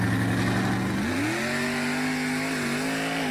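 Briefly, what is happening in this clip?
Lifted mud-bog Ford Bronco's engine revving hard and held at high revs while it drives through deep mud.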